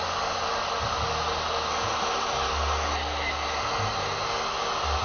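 Heat gun blowing hot air steadily onto plastic shrink film wrapped around a bath bomb, shrinking the film tight as the ball is turned.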